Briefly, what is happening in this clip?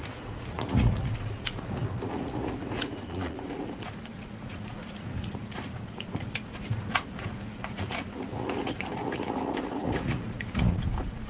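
Kittens eating wet cat food from a plastic bowl: many quick chewing and smacking clicks.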